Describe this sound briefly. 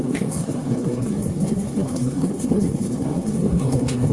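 Wood fire burning.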